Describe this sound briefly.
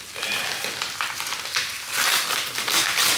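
Plastic packaging bags crinkling and rustling in irregular bursts as they are handled and opened.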